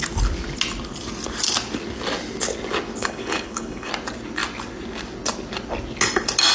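Close-up chewing of a mouthful of rice bowl and Doritos tortilla chips: crunching with many small crisp clicks. About six seconds in, a louder crinkling burst as a plastic water bottle is picked up.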